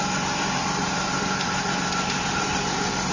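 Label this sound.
machine hum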